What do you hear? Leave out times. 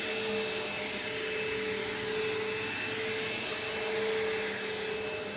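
Bissell PowerForce bagged upright vacuum cleaner running on carpet as it is pushed along. A steady motor hum sits over the rush of air, swelling slightly in loudness as it moves.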